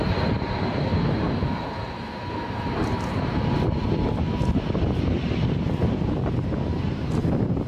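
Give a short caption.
Jet engines of a Xian H-6K bomber running loud on the airfield.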